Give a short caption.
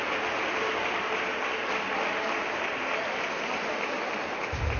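Audience applauding steadily.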